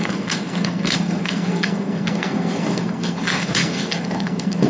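A bluetick hound crunching Cheerios as it snuffles them up off a hardwood floor: irregular sharp crunches and clicks, a few louder than the rest.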